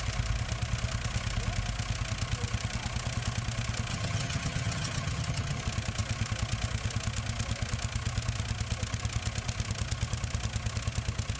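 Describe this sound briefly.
Old diesel tractor and machinery engines running, with a steady, even engine beat and a strong low hum that holds level the whole time.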